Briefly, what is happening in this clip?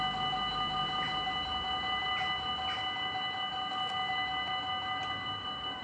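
Dutch railway level-crossing bells ringing together while the barriers come down, a steady high ringing at several pitches.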